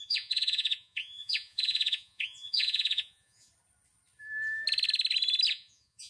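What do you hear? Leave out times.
Caged female tailorbird (prenjak) calling in repeated bouts, each a run of quick, sharp high chirps opened by a lower note, with short pauses between bouts.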